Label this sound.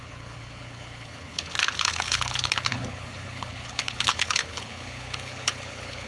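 plastic crushing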